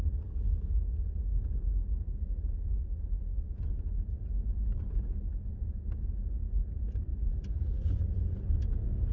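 Steady low rumble of a car's engine and tyre noise, heard from inside the moving car's cabin.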